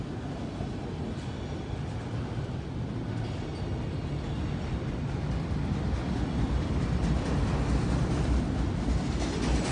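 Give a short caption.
Freight train of autorack and double-stack intermodal cars rolling steadily past a grade crossing.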